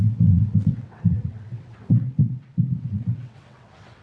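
Irregular low thumps and rumbles from the pulpit's microphone stand being bumped and handled, in clusters of knocks with a boomy low ring.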